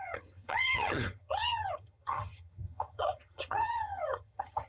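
Kitten mewing: three high, thin mews that each rise then fall in pitch, about a second in, near two seconds and around four seconds, after one trailing off at the start. A few short sharp sounds come between them.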